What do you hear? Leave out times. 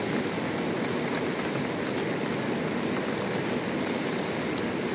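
Steady rain falling, an even, unbroken hiss of water.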